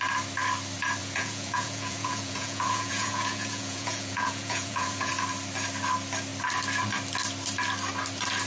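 Mustard and cumin seeds sizzling in hot oil in a tempering pan while a metal spoon stirs them, clinking against the pan about twice a second, faster near the end, over a steady low hum.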